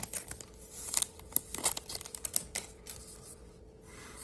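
Stack of paper football trading cards being handled and flipped through: light rustling with a few short clicks in the first three seconds.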